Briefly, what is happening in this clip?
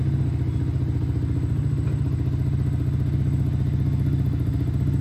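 A 2015 Yamaha MT125's 125 cc single-cylinder four-stroke engine idling steadily through a full Akrapovic exhaust.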